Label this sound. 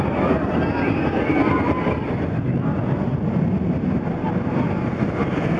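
roller coaster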